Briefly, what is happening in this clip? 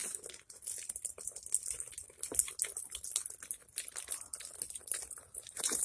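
A dented, cracked plastic water bottle crinkling and crackling as it is gripped and handled close to the microphone.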